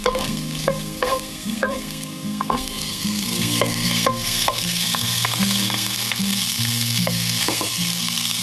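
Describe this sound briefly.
Stir-frying in a nonstick pan: slices of ginger drop in with a few light clicks.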